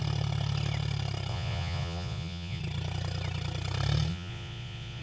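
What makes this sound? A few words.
tractor engine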